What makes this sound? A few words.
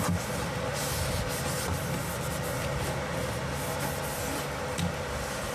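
shelf cleaning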